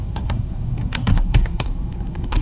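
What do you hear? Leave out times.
Typing on a computer keyboard: scattered key clicks in short clusters, over a low steady hum.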